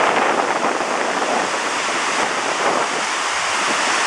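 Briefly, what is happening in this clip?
Steady rushing noise of large waterfalls, with gusts of wind on the microphone at times. The sound shifts abruptly several times as the recording cuts from one fall to another.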